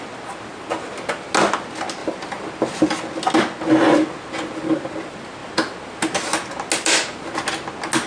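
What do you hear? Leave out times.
Plastic clicks and knocks from a laptop's case and small tools being handled on a work mat.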